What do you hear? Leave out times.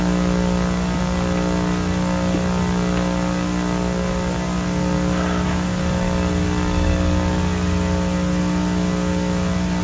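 Steady electrical mains hum, a buzz with many even overtones, over faint hiss; no other sound stands out.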